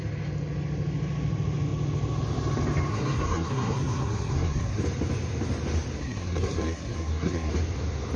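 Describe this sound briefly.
Container freight train passing close by.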